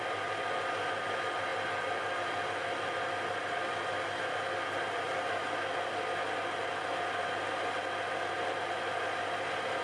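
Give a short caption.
Metal lathe running steadily: the motor and headstock gears give a constant whine of several tones over a mechanical hum.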